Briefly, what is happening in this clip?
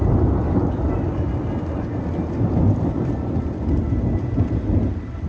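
Thunder.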